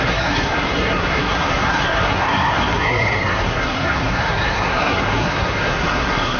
Rapallo, in front of train station - piazza ambience
a man watering a a flower bed in front of the station. heavy traffic at the road crossing. bells in the distance are played manually by a man in the church tower.